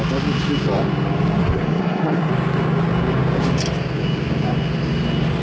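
Steady low hum of a vehicle engine running, with faint voices in the background.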